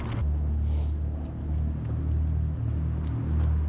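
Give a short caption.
City street traffic.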